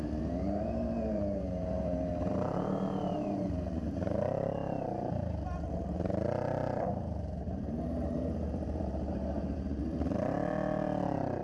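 Motorcycle engine running with repeated throttle revs, its pitch rising and falling about every two seconds over a steady low exhaust rumble. It cuts off suddenly near the end.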